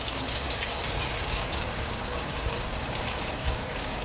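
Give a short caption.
Kitchen faucet running steadily into a stainless steel sink as a plate is rinsed under it.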